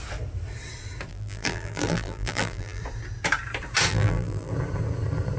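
Several sharp knocks and clicks of objects being handled and set down, at uneven intervals, the loudest about four seconds in.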